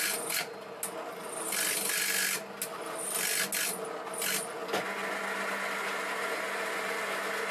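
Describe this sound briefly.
Benchtop drill press running.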